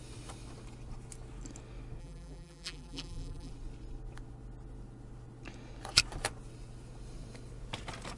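Scattered small clicks and light metallic taps from hands and tools handling a short antenna wire and a small radio kit circuit board, over a steady low hum.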